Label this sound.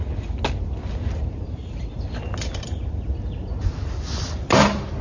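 compound bow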